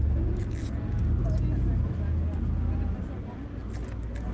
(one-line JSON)
{"title": "Berlin, Möbel Olfe - möbel olfe, friday night", "date": "2009-05-29 22:00:00", "description": "29.05.2009 vor dem club möbel olfe, frau klebt plakate, folklore-band probt im hintergrund\nin front of pub möbel olfe, woman sticks a bill, folk band rehearsal in the background", "latitude": "52.50", "longitude": "13.42", "altitude": "40", "timezone": "Europe/Berlin"}